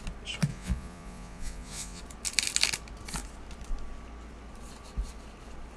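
2023 Topps Star Wars trading cards being handled and sorted through by hand, slipping and flicking against one another in scattered light clicks, with a short, louder rustle of cards sliding over each other about two and a half seconds in.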